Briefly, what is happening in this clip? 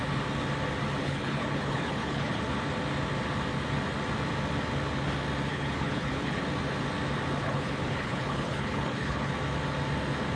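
A compressor running steadily: an even mechanical drone with a low hum and a fainter higher whine, unchanging in pitch and level.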